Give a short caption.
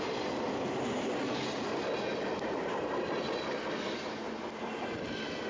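Heavily loaded freight flatcars rolling past at speed: a loud, steady rush and clatter of steel wheels on the rails, swelling and easing slightly as the cars go by.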